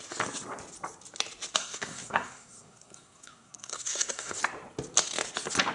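Pages of a large hardcover photo book being turned by hand: paper rustling and swishing in two bouts, with a short lull about two and a half to three and a half seconds in.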